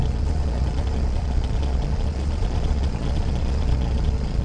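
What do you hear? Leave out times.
Cessna 172's piston engine idling at low power as the aircraft taxis, a steady low drone heard from inside the cabin.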